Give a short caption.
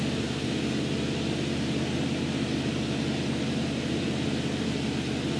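1976 Chevy C65 log truck's engine running steadily, driving the hydraulic log loader as it lifts a load.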